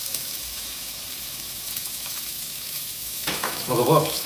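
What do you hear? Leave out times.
Freshwater eel fillets sizzling steadily on a slotted grill plate over a portable gas stove, with a few sharp clicks here and there.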